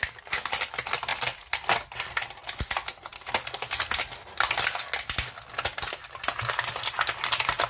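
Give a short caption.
Thin clear plastic bag crinkling and crackling in a dense run of sharp clicks as hands work an action figure out of it.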